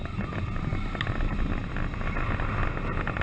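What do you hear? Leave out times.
Expedition Everest steel roller coaster train rolling along its track: a steady rumble of the wheels on the rails.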